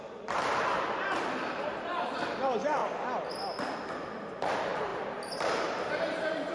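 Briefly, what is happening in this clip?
Paddleball play: a rubber ball cracking off wooden paddles, the wall and the floor, with each hit echoing in a large hall.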